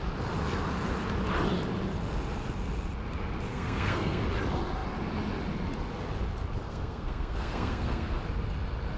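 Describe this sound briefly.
Street traffic heard from a moving bicycle: steady noise of cars and motor scooters, with wind rumbling on the microphone.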